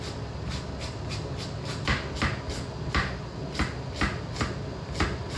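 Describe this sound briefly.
Kitchen knife cutting a Japanese leek (negi) on a cutting board.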